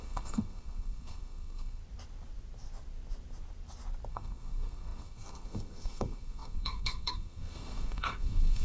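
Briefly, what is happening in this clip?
Felt-tip marker writing on small wooden sample boards, a series of faint scratchy strokes.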